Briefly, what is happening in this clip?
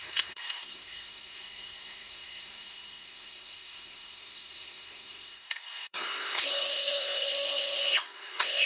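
Cleaning the rusted cast-iron table of an RF-30 mill drill. First an abrasive pad rubs back and forth over the wet metal. After a cut come quieter working sounds with a few sharp clicks.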